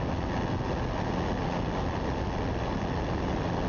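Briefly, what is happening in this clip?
Steady drone of a light single-engine propeller airplane in flight, mixed with wind rushing over a camera mounted under the wing.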